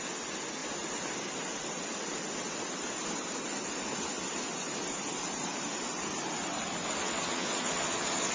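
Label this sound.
stream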